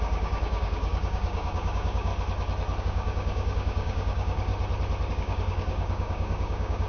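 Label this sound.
motorcycle engine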